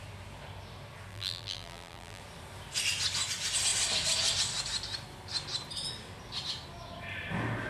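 Barn swallows chirping in short high calls, with a loud burst of shrill, rapid chattering lasting about two seconds from roughly three seconds in, from the nest of hungry chicks being fed by their parents.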